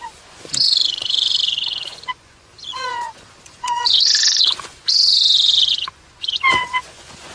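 A captured golden eagle calling while it is held: three long harsh, hissing screeches with short, sharp pitched yelps between them.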